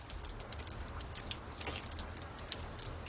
Soundscapes > Nature
Ice melting, a dripping icicle, a snowy crunch